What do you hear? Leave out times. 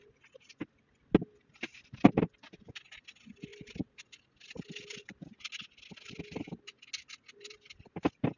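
Handling and fitting of metal bed-frame parts: scattered clicks, knocks and scrapes.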